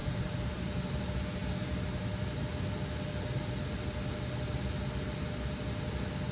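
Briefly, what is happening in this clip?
Steady low mechanical rumble of airport ground machinery, heard from the jet bridge.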